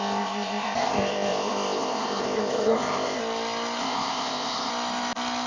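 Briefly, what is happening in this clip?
Engine of a lifted Suzuki Samurai mud truck held at high revs as it churns through a mud pit, a steady high drone.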